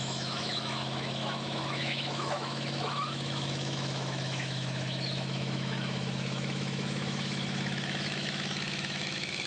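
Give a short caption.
Flathead Ford V8 in a 1949 Ford 8N tractor running steadily under heavy load as it drags a pulling sled.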